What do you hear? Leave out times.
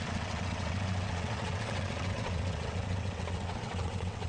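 Opel Ascona i400's 2.4-litre 16-valve four-cylinder engine idling.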